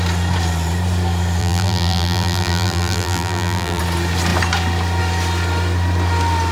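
Compact stand-on track loader running steadily, with a low engine hum and a faint high whine. Two sharp knocks come through, one about four seconds in and one near the end.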